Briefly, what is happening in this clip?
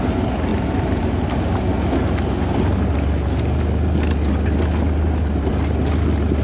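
ATV engine running at a steady low drone while riding, with wind buffeting the microphone.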